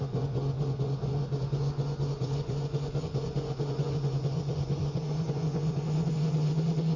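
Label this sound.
tractor engine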